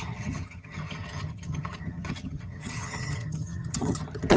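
Banknotes and a clear plastic binder pouch being handled: soft rustling and crinkling with small clicks, then one sharp snap near the end. A faint low hum runs underneath in the middle.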